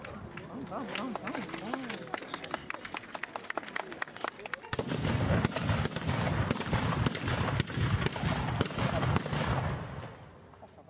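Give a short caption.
Many Japanese matchlock muskets (tanegashima) firing in rapid, overlapping succession, a dense crackle of sharp reports with a deep boom under them.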